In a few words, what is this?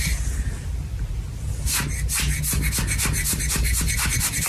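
air blower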